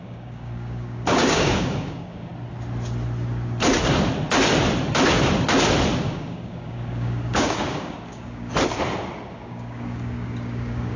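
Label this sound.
rifle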